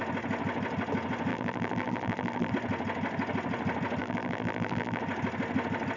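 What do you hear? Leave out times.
Small engine of a motorized outrigger boat running steadily with a fast, even putter.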